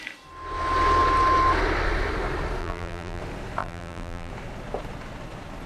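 Wind rushing over the microphone outdoors, swelling to its loudest about a second in and then easing to a steady hiss, over the low steady running of a farm machine's engine. A brief steady tone sounds for about a second near the start.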